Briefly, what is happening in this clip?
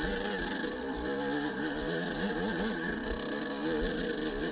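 Off-road motorcycle engines revving up and down, several pitches rising and falling over one another without a break.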